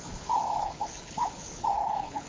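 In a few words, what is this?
dove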